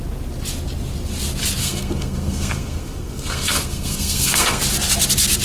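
A Chinese painting brush scrubbing and rubbing across paper in short scratchy strokes. The strokes are sparse at first, then come fast and close together in the last couple of seconds, over a steady low room hum.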